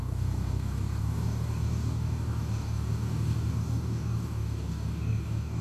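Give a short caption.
Tractor engine running steadily under load as it drags a cultivator through wet soil on iron cage wheels.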